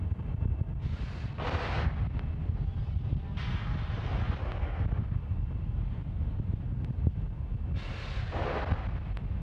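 Wind rumbling on the microphone, with three hissing bursts, about a second in, midway and near the end: propellant vapour venting from a fuelled Falcon 9 on its pad.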